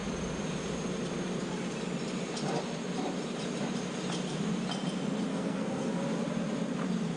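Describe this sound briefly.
Forklift engine running steadily while it lowers a sawmill on a pallet onto a trailer.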